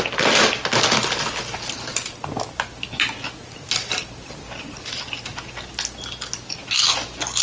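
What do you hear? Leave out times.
Close-up chewing of a cheesesteak sub on a crusty, cheese-topped roll.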